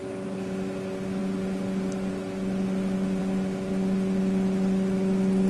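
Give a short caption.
Tiko delta 3D printer's motors whining steadily as the print head travels down toward the bed during auto-calibration.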